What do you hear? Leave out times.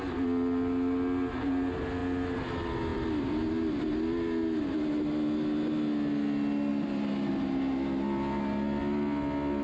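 Honda VFR750 RC24's V4 engine at race speed, heard from an onboard camera.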